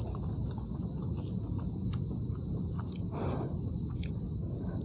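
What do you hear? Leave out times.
Night insect chorus: a steady, continuous high-pitched trill of crickets, with a few short clicks scattered through it.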